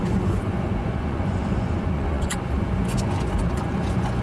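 Steady low rumble inside a parked car, with a sharp click about two seconds in and a few lighter clicks and taps just after, as things are handled in the cabin.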